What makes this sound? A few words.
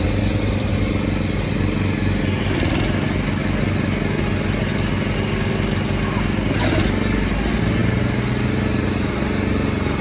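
engine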